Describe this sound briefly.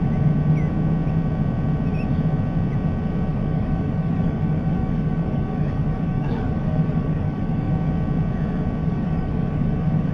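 Steady low rumble and hiss of outdoor background noise from a nest-camera microphone, with a few faint steady hum tones and faint short bird chirps now and then.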